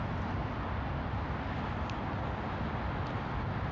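Steady low rumble with a hiss above it, and one faint click about two seconds in.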